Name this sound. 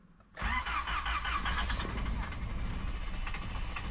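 car engine starting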